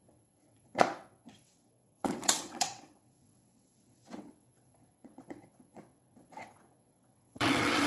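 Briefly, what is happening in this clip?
Plastic fan blades and hub clicking and knocking as they are handled.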